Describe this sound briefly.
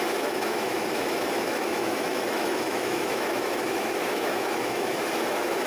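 Oscillating spindle sander running with its dust collection hooked up, a small cherry drawer pull held against the spinning, up-and-down sanding drum to shape its curves. A steady, even machine noise.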